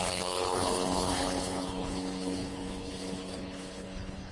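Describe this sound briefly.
Engine and propeller of a 35%-scale Sbach aerobatic model aeroplane taking off.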